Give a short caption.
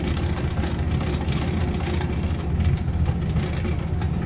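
Truck engine idling steadily while a trailer is hitched to a pintle hook.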